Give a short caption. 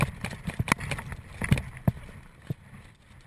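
Mountain bike ridden fast over rough singletrack.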